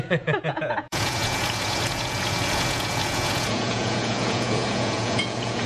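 A toddler's voice for about a second, then an abrupt change to a steady rushing noise with a low hum underneath.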